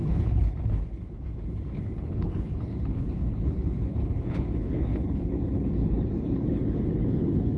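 Cabin noise of a Boeing 737-800 landing: loud low rumble of the airflow and engines, a sudden change about half a second in as the wheels meet the runway, then the rumble of the rollout with a few knocks and rattles. The noise builds again as the jet slows on the runway with its spoilers up.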